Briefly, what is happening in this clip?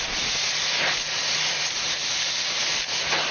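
Angle grinder cutting through a trencher-chain rivet.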